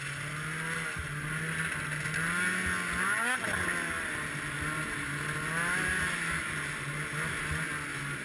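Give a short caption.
Ski-Doo Summit X snowmobile's two-stroke engine running under way, its pitch rising and falling again and again as the throttle is worked.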